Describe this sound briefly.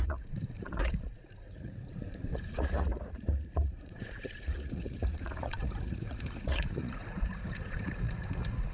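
Underwater sound on a scuba dive.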